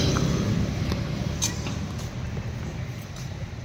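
A motor vehicle's engine running and fading away, loudest at first and dying down over a few seconds, with a few light clicks about one and a half seconds in.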